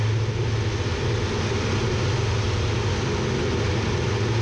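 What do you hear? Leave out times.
Air Tractor 402B's Pratt & Whitney PT6A turboprop engine and propeller running at takeoff power, heard inside the cockpit as a loud steady drone with a strong low hum.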